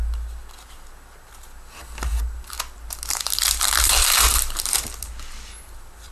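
A trading-card pack wrapper torn open by hand. The crinkling tear is loudest from about two and a half to four and a half seconds in, with light clicks from cards being handled before it.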